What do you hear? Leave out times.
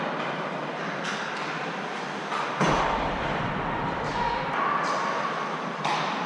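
Ice hockey play near the net: skates scraping on the ice under a steady rink noise.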